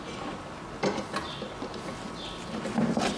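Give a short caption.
Plastic clicks, knocks and scrapes of an Audi Q7's air filter housing lid being worked loose and lifted by hand. There are many irregular taps and a few heavier knocks.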